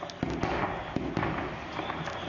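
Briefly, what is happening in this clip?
Gunfire: a scatter of sharp shots.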